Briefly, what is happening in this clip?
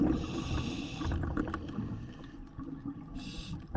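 Scuba diver breathing underwater.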